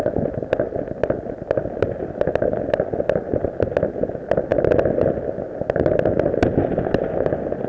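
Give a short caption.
New Year fireworks and firecrackers going off.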